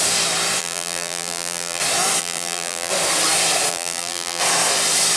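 STIHL RE 143 electric pressure washer spraying a high-pressure water jet against a van's side panel: a loud, steady hiss of spray with a faint steady hum under it.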